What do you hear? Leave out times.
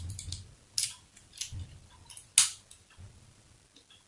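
Plastic K'nex rods and connectors clicking faintly as they are handled and snapped together, with a few sharp clicks and soft low knocks of the pieces against a wooden tabletop.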